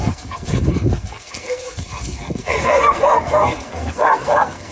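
Dogs barking and yipping in short, high calls: a run of them just past halfway through and a couple more near the end, after low rustling in the first second.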